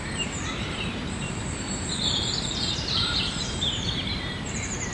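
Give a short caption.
Spring woodland birdsong.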